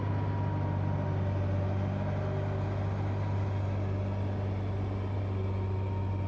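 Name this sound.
bulldozer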